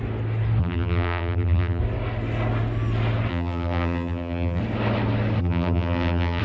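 Avro Lancaster bomber's four Rolls-Royce Merlin piston engines and propellers running as it flies overhead: a steady, low, throbbing drone.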